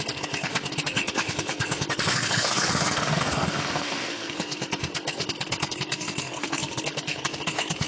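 Two-stroke chainsaw idling with an even putter, revved briefly about two seconds in as the tip of its bar cuts into a wooden plank, then dropping back to idle.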